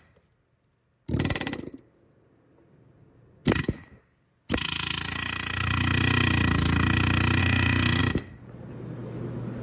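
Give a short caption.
Pneumatic air tool run in three short bursts.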